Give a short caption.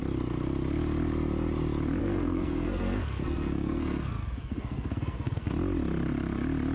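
Enduro motorcycle engine ridden hard off-road, the throttle opened and shut over and over, with the pitch rising several times as the bike accelerates and dropping away between.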